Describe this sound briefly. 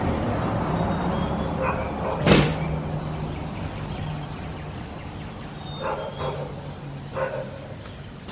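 A dog barking several times.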